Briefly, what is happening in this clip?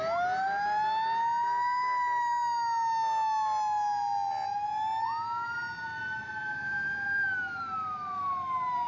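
Sirens on passing fire trucks and emergency vehicles, two or three wailing at once with overlapping pitches that rise quickly and fall slowly.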